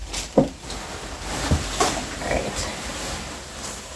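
Rustling of layered wedding-dress tulle as it is gathered and spread by hand, with one short, loud sound falling in pitch about half a second in and a low thump a little later.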